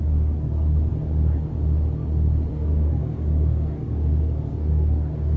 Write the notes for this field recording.
Grey seal cruise ... Inner Farne ... background noise ... open lavalier mics clipped to baseball cap ...